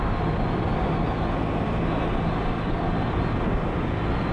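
Triumph Bonneville T100's parallel-twin engine running at a steady cruise under way, its pitch holding level, with a steady rush of wind over the microphone.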